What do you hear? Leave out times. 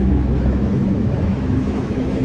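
Ambient 'space sound' drone: a low rumble under long held low tones that swell and fade. It is presented as electromagnetic emissions recorded from orbit and converted into audible sound.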